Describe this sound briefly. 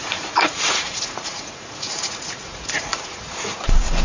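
Hand handling of a leather wrap on a cast-aluminium hammer handle: leather rubbing and rustling as it is pulled tight, with scattered clicks and knocks of the metal handle.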